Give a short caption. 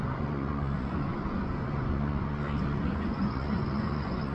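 Steady low hum over an even outdoor background noise, with no distinct event.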